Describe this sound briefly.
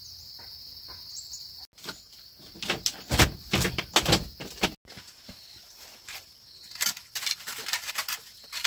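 Scattered knocks, taps and rustles of handling and footsteps.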